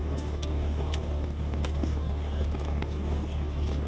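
Steady low drone of a Jeep idling with its air conditioning on, heard from inside the cabin, with scattered small clicks of chewing close to the microphone.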